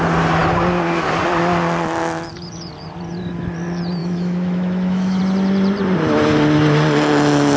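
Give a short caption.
Peugeot 106 XSi four-cylinder petrol engine revved hard as the car is driven through a cone course. The engine note climbs and drops repeatedly as the driver accelerates, shifts and lifts.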